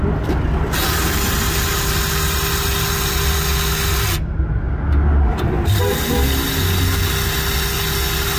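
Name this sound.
power ratchet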